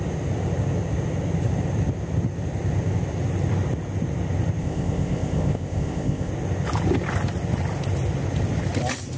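Small boat's engine running steadily. A couple of brief splashes and rustles near the end as the cast net is hauled out of the water.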